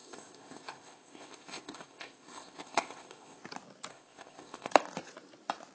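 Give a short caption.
Foil booster packs and the cardboard flaps of a trading-card booster box being handled: irregular crinkles and sharp clicks.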